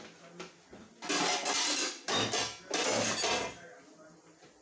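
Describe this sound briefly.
Dishes, pots and utensils clattering and being shifted about in three spells.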